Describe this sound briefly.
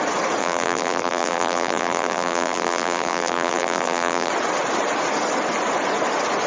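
Mountain stream rushing over boulders: a steady, unbroken rush of white water.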